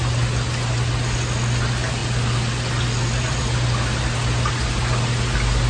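Heavy rain falling steadily: an even hiss with scattered small drips, over a steady low hum.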